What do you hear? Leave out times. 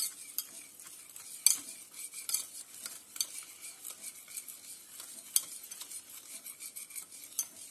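A wire whisk beating a thin flour-and-cornflour batter in a metal bowl: a wet swishing with irregular sharp clinks of the wires against the bowl.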